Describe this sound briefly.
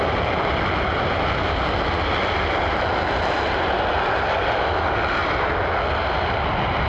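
F-15 fighter jet's engines whining with steady high tones and a building rumble.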